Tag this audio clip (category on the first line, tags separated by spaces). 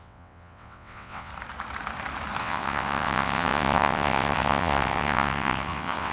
Sound effects > Vehicles
driving electric vehicle